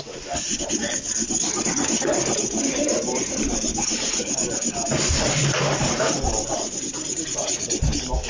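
Felt-tip marker scribbling on paper, colouring in with quick back-and-forth strokes, with a couple of light knocks.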